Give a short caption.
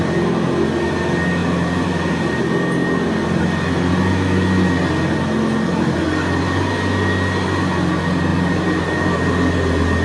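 Hoover Senior Ranger U4002 upright vacuum cleaner: after a few faint clicks.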